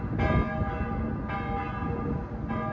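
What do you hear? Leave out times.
Church bells ringing.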